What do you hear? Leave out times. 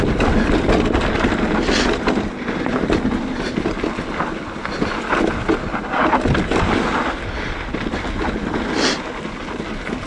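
Electric mountain bike rolling fast over a dry dirt trail: a steady rumble and crunch of knobby tyres on loose dirt, with sharp knocks and rattles from the bike as it hits rocks and bumps.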